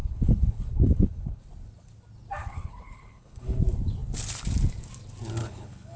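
Chickens clucking in short, bending calls while split bamboo strips are handled, with dull low thumps near the start and again about three and a half seconds in.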